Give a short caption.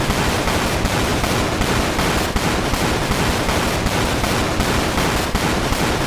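Loud, heavily distorted audio from a layered remix of a Japanese emergency-alarm video: many stacked copies smear into a steady wall of harsh noise with a fast, dense crackle and no clear alarm tone.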